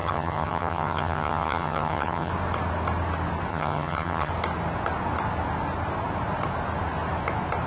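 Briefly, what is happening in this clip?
Pileated woodpecker excavating a hole in a conifer trunk.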